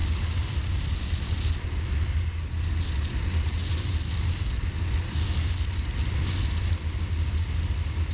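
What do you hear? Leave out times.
Ducati Multistrada motorcycle engine running steadily at riding speed, a deep rumble under a constant rush of wind on the microphone.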